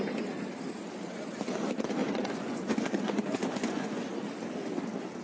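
Steady rumble of a motor boat under way with water and wind noise, mixed with people's voices and a few short sharp cracks.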